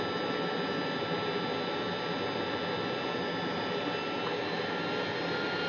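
Jet aircraft's engine running at low power on the runway after landing, heard from inside the closed cockpit: a steady rush with a thin turbine whine that rises slightly in pitch in the second half.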